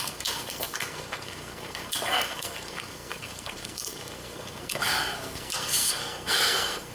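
Close-miked chewing of beef bulgogi and kimchi, with scattered wet mouth clicks and smacks. There are a couple of breathy swells in the second half.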